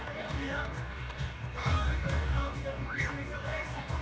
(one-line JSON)
{"title": "Place des Arts, Montreal, Lhomme canon", "date": "2010-07-18 20:30:00", "description": "World Listening Day.\nFestival Juste Pour Rire", "latitude": "45.51", "longitude": "-73.57", "altitude": "30", "timezone": "America/Montreal"}